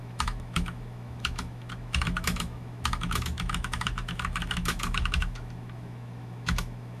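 Typing on a computer keyboard: a quick run of keystrokes for about five seconds, then a pause and a single key press near the end, the Enter that runs the typed command.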